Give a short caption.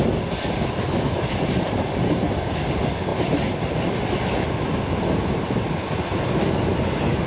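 Passenger train running at speed, heard from inside a carriage: a steady rumble of wheels on the rails.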